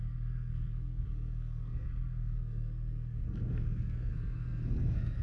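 Snowmobile engine running steadily under way, picked up on the moving sled, with a second snowmobile close alongside about three and a half seconds in.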